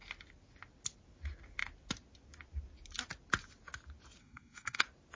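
Hard plastic parts of a Bandai Buzz Lightyear model kit clicking and tapping as the clear dome helmet pieces are handled and pressed into place on the figure. The clicks are light and irregular, the sharpest about five seconds in.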